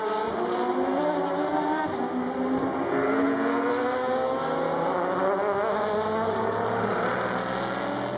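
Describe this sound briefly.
Le Mans prototype and GT race cars accelerating out of a slow corner one after another. Their engines rise in pitch through the gears in repeated stepped sweeps, several cars overlapping continuously.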